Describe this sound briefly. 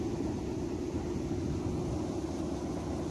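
Combine harvester running steadily while it unloads threshed wheat through its unloading auger: a constant engine-and-machinery drone with the rush of grain.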